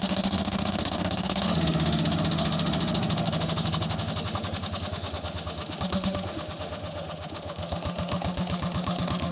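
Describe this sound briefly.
Single-cylinder Petter-type stationary diesel engine starting up, just fitted with a new injector nozzle and pump plunger.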